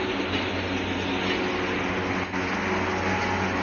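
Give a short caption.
Soap-making machinery running: the electric drives of a soap mixer and plodder give a steady low hum over a constant mechanical rumble.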